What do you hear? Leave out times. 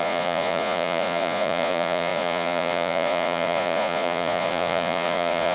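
Hand-held hair dryer running steadily: a constant rush of air with a low hum. It is blowing hot air onto a microwave oven's plastic door-switch holder to soften its stiff clips.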